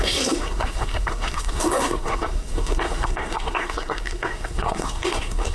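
Close-miked eating sounds: a wooden spoon scraping and scooping sauce-soaked rice on a ceramic plate, with wet chewing and a quick run of small mouth clicks in the second half.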